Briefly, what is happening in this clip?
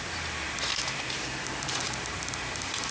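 A sheet of origami paper being folded and creased by hand: irregular crisp crackles and crinkles, with a few sharper clicks, over a steady hiss.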